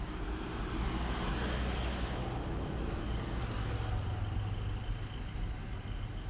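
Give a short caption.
Road traffic: a steady low engine rumble with vehicles passing by.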